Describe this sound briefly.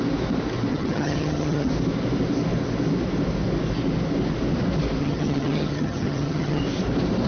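Steady low rumble and rail noise heard inside a 1982 Comet IIM commuter coach running at speed, with scattered faint clicks from the wheels on the track.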